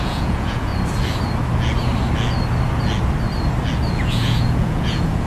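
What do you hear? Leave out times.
Northern mockingbird giving repeated harsh, raspy chack calls, the mobbing calls it aims at a perched red-tailed hawk.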